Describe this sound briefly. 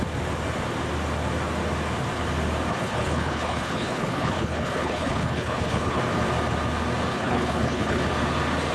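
Class 66 diesel-electric freight locomotive, with its EMD two-stroke V12 engine, running steadily past at the head of a train of coal hopper wagons. A constant engine drone with a steady whine sits over the low rumble of the wheels and wagons rolling on the rails.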